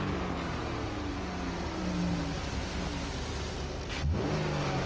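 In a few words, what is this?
car engine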